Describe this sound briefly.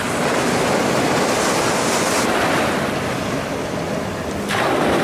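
Gentle surf: small waves washing up the sand and drawing back, swelling several times.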